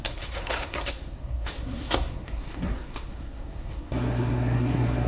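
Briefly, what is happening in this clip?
Kitchen clatter and clicks.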